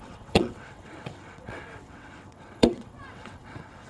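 A ball smacking sharply against goalkeepers' gloved hands twice, about two seconds apart, as it is passed and caught around the group.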